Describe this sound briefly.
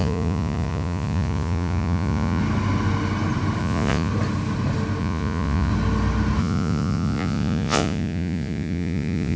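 Hitachi Zaxis 210F amphibious excavator's diesel engine running steadily while the machine digs.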